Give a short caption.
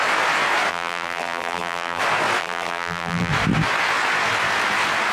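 Large audience applauding steadily, slowly fading.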